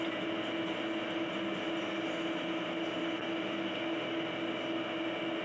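Steady hum of computers running as they boot, with a constant low tone, the fans and spinning drive of the netbooks. A single faint click comes about three and a half seconds in.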